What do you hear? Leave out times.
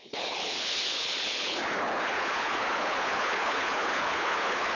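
Rocket motors burning, picked up by the camera riding on the rocket.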